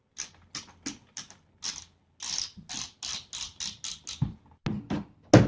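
A screwdriver backing screws out of a washing machine's rear cover panel, a quick run of short turning strokes about two to three a second. Near the end come a sharp click and a louder clatter as the panel is pulled free.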